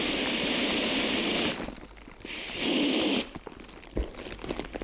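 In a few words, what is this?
air valve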